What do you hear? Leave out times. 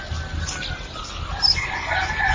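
Chickens calling, several drawn-out calls over one another, with scattered light clicks and rustles as handfuls of day-old chicks are moved from a plastic crate into plastic baskets.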